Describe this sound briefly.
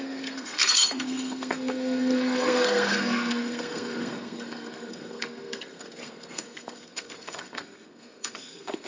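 Scattered clicks and light metal clinks of a hand tool working on an ATC's wiring harness and frame.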